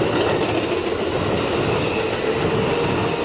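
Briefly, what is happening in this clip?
Locomotive air horn on an approaching Amtrak Auto Train, a Superliner bilevel train, sounding a series of blasts.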